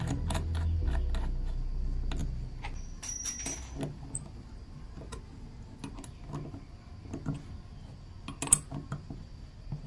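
Irregular metal clicks and clinks of a drill bit being slid into a keyed drill chuck, then the chuck key's teeth working against the chuck's geared collar as it is turned to clamp the bit, with a brief high metallic ring a little after two and a half seconds in.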